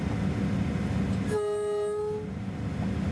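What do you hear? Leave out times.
Train horn sounding a series of blasts over the steady rumble of the train running on the rails.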